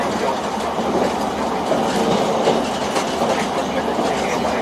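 Limited express Sonic electric train running at speed, heard from inside the passenger cabin: a steady rumble of wheels on rails with faint, scattered clicks of the wheels passing over rail joints.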